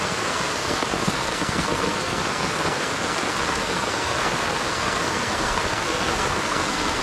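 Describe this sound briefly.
Heavy monsoon rain, a steady downpour hissing on leaves and ground.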